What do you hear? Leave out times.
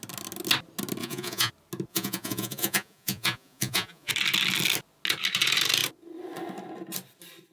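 Small magnetic balls clicking and snapping together in quick, irregular clicks, with stretches of rattling scrape as rows of balls are rolled and pressed into a flat sheet.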